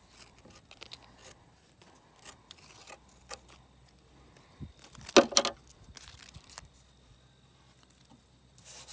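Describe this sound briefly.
Scissors cutting and handling strips of masking tape: scattered small snips, crackles and rustles.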